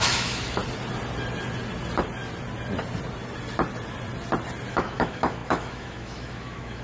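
Chef's knife chopping through peeled pineapple and knocking on a cutting board: a few spaced chops, then a quick run of about five chops about four seconds in.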